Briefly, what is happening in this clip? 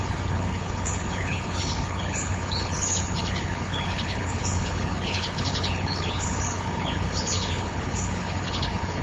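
Steady rush of a forest stream, with small birds chirping over it in short, high calls throughout.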